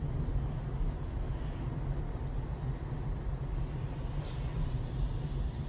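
Steady low rumble of a moving car's engine and road noise.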